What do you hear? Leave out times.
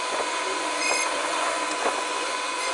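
Pencil scratching softly on paper as it shades, with a few light taps, over a steady whine of several high tones.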